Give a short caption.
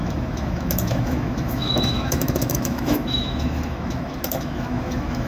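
Room ambience: a steady low hum with scattered light clicks and a few short, high chirps.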